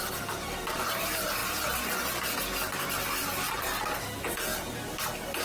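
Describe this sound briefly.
A steel spoon stirring in a small stainless-steel tadka pan, clicking against the metal sides, while mustard and cumin seeds sizzle in hot oil.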